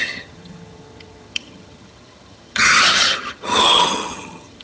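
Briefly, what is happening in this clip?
A woman breathing heavily.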